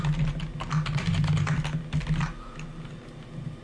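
Typing on a computer keyboard: a quick run of keystrokes for the first two and a half seconds, then a few quieter, sparser taps.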